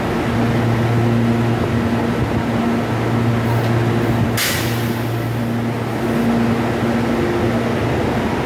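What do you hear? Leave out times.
Electric multiple-unit train standing at the platform.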